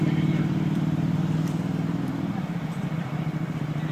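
An engine running steadily with a low hum that weakens about two and a half seconds in.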